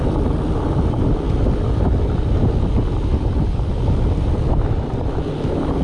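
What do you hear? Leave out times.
Continuous riding noise from a mountain bike on a trail: wind rushing over the microphone mixed with the steady rattle and rumble of tyres and frame over rough ground.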